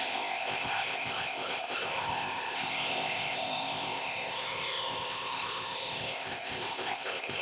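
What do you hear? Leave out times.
Two-stroke chainsaw running at full throttle, ripping lengthwise along a waru log.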